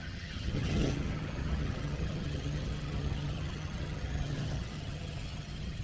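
Steady low outdoor rumble of a city riverside park, with a sharp click just after the start and a brief louder rush of noise about half a second in.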